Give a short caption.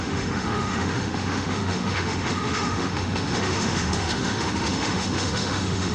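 Many diesel hydraulic excavators and crawler bulldozers working at once: a steady engine din with constant clanking of steel tracks and rock.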